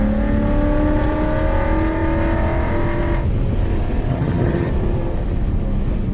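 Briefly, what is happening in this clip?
A 2015 Mustang GT's 5.0 V8, breathing through long-tube headers, an X-pipe and Borla ATAK mufflers, heard from inside the cabin under hard acceleration on track.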